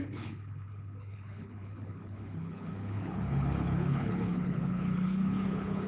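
A motor vehicle engine running with a low hum that grows louder about three seconds in and stays loud.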